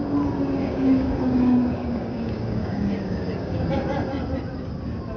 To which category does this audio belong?
Soundscapes > Urban